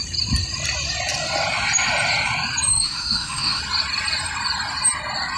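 Electric bike coasting to a stop, its rear freewheel ratchet ticking steadily, with a few sharper clicks.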